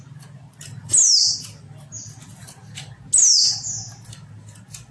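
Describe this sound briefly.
Female white-eye (pleci) calling.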